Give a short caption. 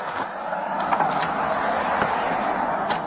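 Steady street and traffic hum with a few sharp clicks and knocks.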